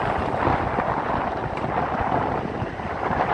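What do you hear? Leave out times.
Wind buffeting the microphone.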